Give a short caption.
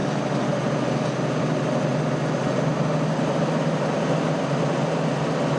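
New Holland T7.200 tractor running with its PTO driving a Kuhn HR 3002 three-metre power harrow, the tine rotors spinning just clear of the ground.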